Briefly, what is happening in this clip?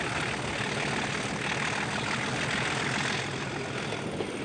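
Class 37 diesel locomotive's English Electric V12 turbocharged engine working hard under power, with the high turbocharger whistle over the engine note.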